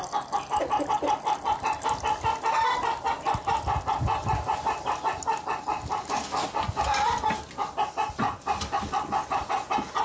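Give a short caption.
Hen cackling.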